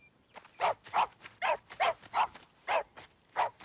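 Corgi barking: seven short barks, roughly two a second.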